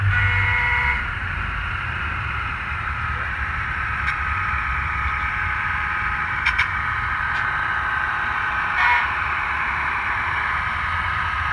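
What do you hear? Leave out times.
Sound-equipped HO-scale model diesel locomotives.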